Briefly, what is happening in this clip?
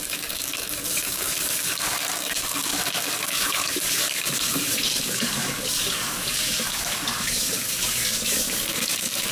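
Cement waterfall fountain running, its water splashing steadily and faintly into the basin.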